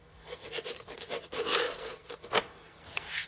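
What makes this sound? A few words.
box cutting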